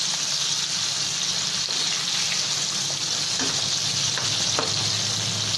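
Battered mandeli fish deep-frying in hot oil, a steady sizzle, with a few faint ticks of a slotted spoon turning them about 3.5 and 4.5 seconds in.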